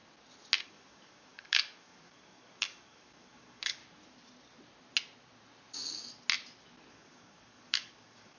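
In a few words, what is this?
candy balls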